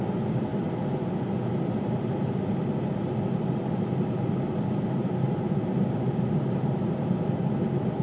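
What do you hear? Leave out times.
Car heater blower fan running steadily, heard from inside the cabin: an even, low hum.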